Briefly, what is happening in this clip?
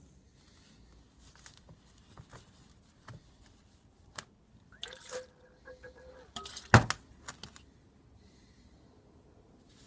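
Small objects being handled and set down on a wooden workbench: scattered light taps and rustles with a few sharp knocks.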